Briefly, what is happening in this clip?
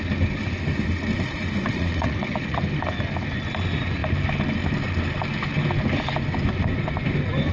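Small family roller coaster car running along its steel track.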